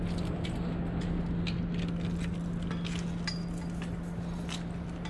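City street noise with a steady low hum and a few light clicks and clinks.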